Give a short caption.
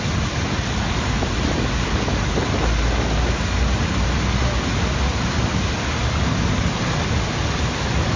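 Grand Cascade fountains, with the tall Samson fountain jet and the surrounding jets and cascades splashing into the pool: a steady, even rush of falling water.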